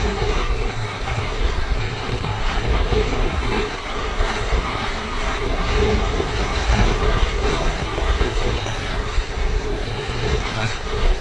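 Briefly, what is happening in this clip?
Wind buffeting the microphone and water rushing and slapping under a windsurf board sailing over choppy sea, with a steady hum throughout.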